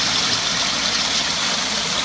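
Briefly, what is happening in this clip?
A small rocky brook running over stones and little cascades: a steady rush of water.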